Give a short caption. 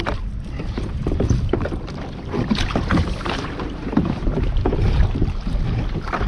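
Water splashing and lapping against a fishing kayak at sea, with wind rumbling on the microphone and scattered knocks and handling noises.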